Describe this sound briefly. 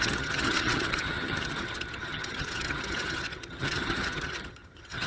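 Mountain bike ridden fast down a wet gravel track: a continuous rough rattle of tyres and bike over the stones.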